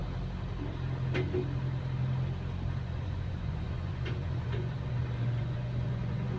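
Diesel engine of a CAT excavator running steadily, heard from inside the cab, with a few short knocks as the arm works the bucket in the mud.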